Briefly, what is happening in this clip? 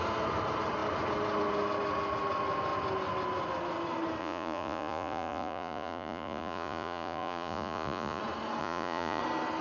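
Sur-Ron X electric dirt bike under way: a whine from its motor, drivetrain and knobby tyres over tyre and wind noise.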